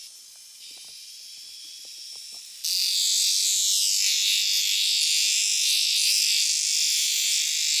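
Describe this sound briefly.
Dense night chorus of insects and frogs calling, loud and steady and high-pitched, with faint rustles and knocks underneath.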